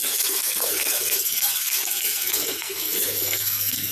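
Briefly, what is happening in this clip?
A hooked fish splashing and churning the pond surface as it is pulled in on the line, a fairly steady watery sound without sharp single splashes.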